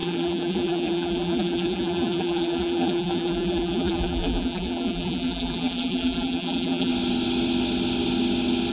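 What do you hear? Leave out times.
TIG welding arc on a back-purged stainless steel exhaust pipe: a steady hiss over a constant low hum.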